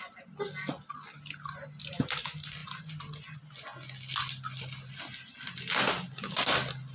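Scattered clicks and taps from hands handling a cardboard box and the toy inside, over a low steady hum. The clicks come more often and louder near the end.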